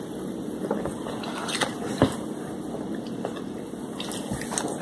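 Person biting into and chewing breaded fried shrimp close to the microphone: scattered short crunches and mouth sounds, the sharpest about two seconds in and a few more near the end.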